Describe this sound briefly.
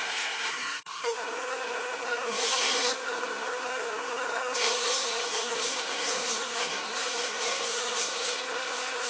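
Pedestal buffing machine running with a steady hum while a guitar body's finish is pressed against the spinning buffing wheel, giving a rubbing hiss that swells with each pass.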